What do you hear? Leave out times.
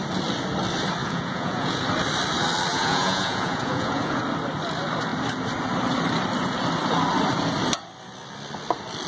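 Busy street noise: a steady engine-like hum with faint voices.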